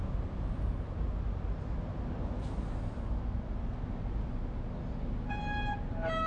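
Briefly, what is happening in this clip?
Steady wind and road rumble on a moving action camera during a bicycle ride.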